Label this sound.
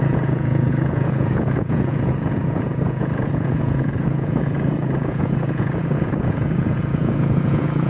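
motorcycle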